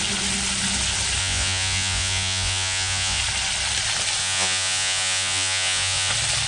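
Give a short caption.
Whole tilapia shallow-frying in hot oil in a kadai: a steady sizzle.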